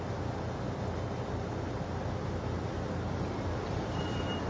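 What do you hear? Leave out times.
Steady low rumbling background noise.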